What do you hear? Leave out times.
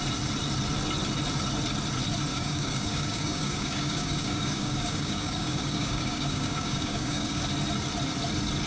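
Steady mechanical hum and whir of a kitchen exhaust fan running at an even level, with a few faint ticks and crinkles of packaging being handled.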